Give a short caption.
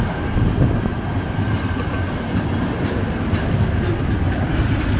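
Freight train of CN covered hopper cars rolling past at a level crossing: a steady, loud rumble of steel wheels on rail, with occasional clanks and brief faint squeals.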